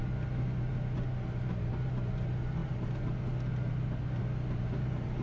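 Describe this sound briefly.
McCormick MC 130 tractor's diesel engine running steadily under load while pulling a disc harrow, heard from inside the cab.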